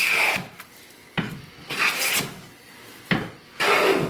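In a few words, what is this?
hand plane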